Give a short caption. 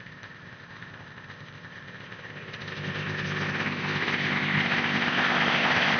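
A 7¼-inch gauge miniature steam locomotive, the green BR Britannia Class '70000 Britannia', hauling a loaded passenger train towards the listener. Its running grows steadily louder as it approaches.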